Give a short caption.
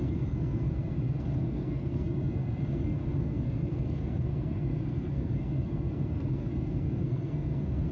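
Steady cabin noise inside a Boeing 737-800 during its descent: the CFM56 engines and the airflow make a low, even rumble.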